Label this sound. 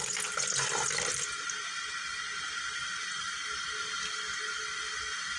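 pouring water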